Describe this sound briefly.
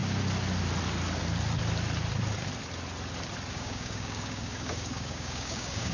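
A 25 hp outboard motor pushes a jon boat along at a steady run.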